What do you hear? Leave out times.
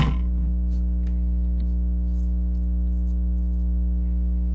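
A handheld stapler snapping shut as it drives staples through ribbon and foam.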